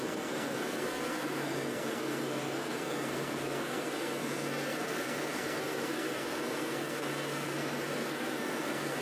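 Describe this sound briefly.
Steady engine and airflow noise heard inside the cockpit of a training aircraft in flight.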